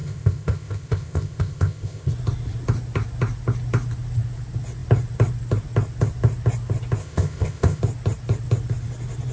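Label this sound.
colored pencil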